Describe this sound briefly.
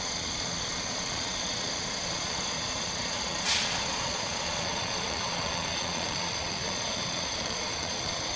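Night chorus of crickets and katydids: steady shrill trilling at several pitches at once, holding an even level.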